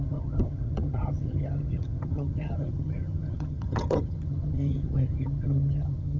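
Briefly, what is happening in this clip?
Boat motor running steadily at low speed.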